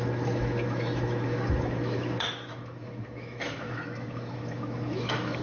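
Water running and bubbling in a saltwater reef aquarium, with a steady low hum underneath. A few sharp clicks cut through, the loudest a little over two seconds in.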